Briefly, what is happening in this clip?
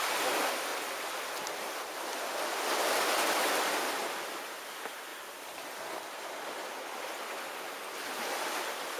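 Ocean surf.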